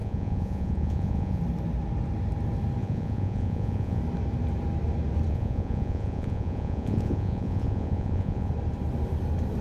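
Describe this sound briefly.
Alexander Dennis Enviro400 hybrid double-decker bus heard from on board while driving: a steady low rumble of drivetrain and road noise with a thin steady whine over it. Now and then a knock or rattle comes through.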